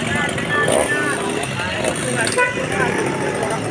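Several people talking at once over a steady bed of engine and traffic noise.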